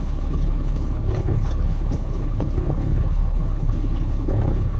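Boat's outboard motor running at slow trolling speed: a steady low rumble. A few light knocks sound over it.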